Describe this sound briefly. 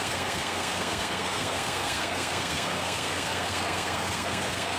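Automatic wire nail making machine running at speed: a loud, steady, fast mechanical clatter over a low motor hum as it cuts and heads nails from wire.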